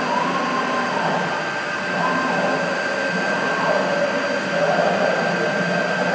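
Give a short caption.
CNC router running a Mach3 program, its axes moving through a toolpath: a steady high motor whine, with lower motor tones that shift in pitch as the axes change speed and direction.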